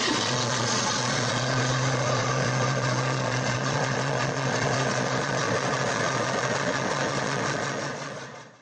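Countertop blender motor running steadily at speed, puréeing mango into a smooth curry sauce. The sound fades away near the end.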